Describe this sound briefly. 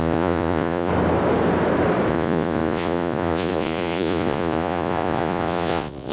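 An SUV door being opened.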